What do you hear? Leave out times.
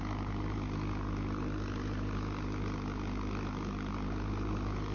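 Reproduction Argus As 014 pulse jet engine of a V-1 flying bomb running steadily on a test stand. It is loud and even, one low pitch with many overtones and no change in speed.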